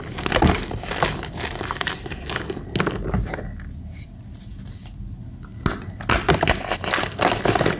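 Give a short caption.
Reformed gym chalk crunching and crumbling as it is crushed and rubbed between bare palms. It comes in spells of gritty crackle with many small sharp crunches.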